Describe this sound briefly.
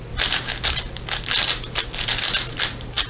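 MGC 6x6 speedcube being turned quickly in the hands.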